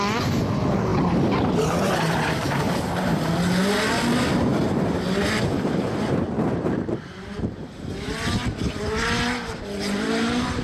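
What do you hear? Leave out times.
Nissan S13 drift cars sliding with their tyres squealing, the engine note rising and falling over and over as the throttle is worked through the drifts.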